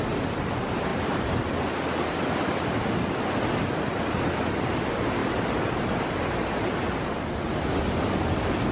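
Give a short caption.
Mountain brook rushing down cascades and waterfalls through a narrow rock gorge: a loud, steady wash of white water.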